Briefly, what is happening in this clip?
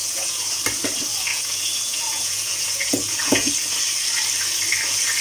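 Milkfish frying in oil in a pan with a steady sizzle, while a metal spoon scrapes and knocks against a stainless steel pot of cooked rice.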